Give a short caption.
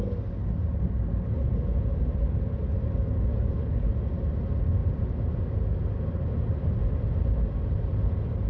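Car driving on a narrow paved road, heard from inside the cabin: a steady low engine and tyre rumble with a faint steady hum.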